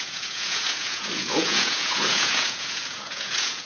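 Gift packaging rustling and crinkling as a present is handled and unwrapped, with a faint voice briefly in the middle.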